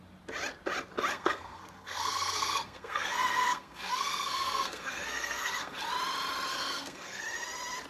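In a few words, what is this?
RC car motor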